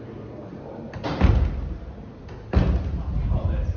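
Doors banging shut twice, about a second and a half apart, each a sudden thud that fades quickly; the second is sharper.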